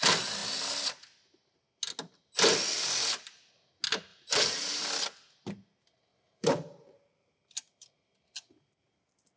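Cordless driver spinning out the battery hold-down bolts: three short runs of under a second each, each starting with a sharp hit. A few light clicks and knocks follow.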